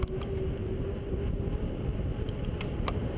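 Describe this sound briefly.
Wind buffeting the microphone of a bicycle-mounted camera, mixed with tyre rumble.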